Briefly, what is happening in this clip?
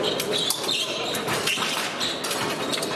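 Épée fencers' footwork thumping and stamping on the piste, with sharp clicks of blades meeting, during a bout.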